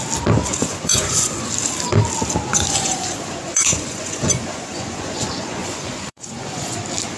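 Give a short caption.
A metal spoon stirring thick oat batter in a ceramic bowl: soft scraping, broken by sharp clinks of the spoon against the bowl. One clink comes early.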